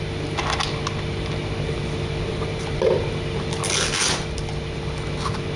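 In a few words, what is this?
velcro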